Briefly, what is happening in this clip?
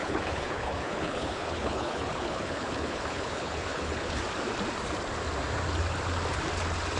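Steady rush of a shallow, fast-flowing stream riffle running over stones, with a few faint ticks.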